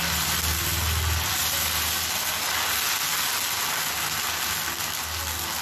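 Semolina-tomato batter sizzling steadily on a hot cast-iron dosa tawa as it is ladled on and spread thin.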